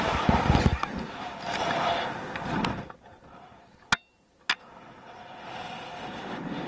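Wind rushing and buffeting over a head-mounted action camera's microphone during the free fall of a rope jump, loud for about three and a half seconds, then dropping away to a softer steady rush. Two sharp clicks come about four and four and a half seconds in.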